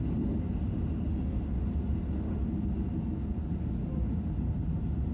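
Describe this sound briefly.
Electric train running along the line, heard from the driver's cab: a steady low running noise with wheel clatter.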